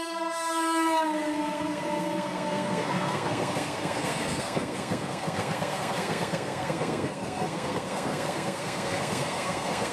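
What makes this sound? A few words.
train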